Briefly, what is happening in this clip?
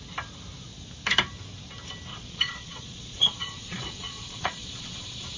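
Irregular sharp metallic clicks and light scrapes as a small screwdriver pries a rear disc brake pad out of its caliper bracket and hardware clips, about a dozen ticks spread unevenly.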